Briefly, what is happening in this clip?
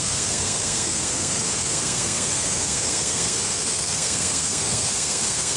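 Waterfall in flood, a torrent of water pouring and crashing with a loud, steady, hissing rush.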